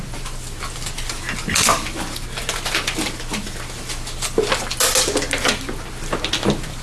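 Scattered clicks and light clatter of small objects being handled, over a steady low hum. The sharpest click comes near two seconds in, and a tight cluster follows around five seconds.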